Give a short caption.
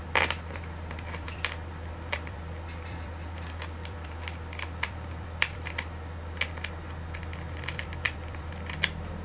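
Light, irregular clicks and taps of office chair parts being handled during assembly.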